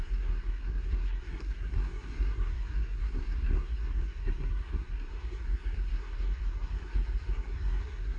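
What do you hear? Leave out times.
Steady road and wind noise of a car driving along a paved road, heard through a camera mounted on its hood.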